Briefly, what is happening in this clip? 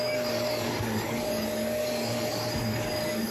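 Shark upright vacuum cleaner running on carpet, a steady high whine over the rush of suction.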